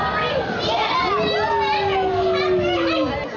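Young children's voices, shouting and squealing at play, with one long held call from about a second in that lasts nearly two seconds.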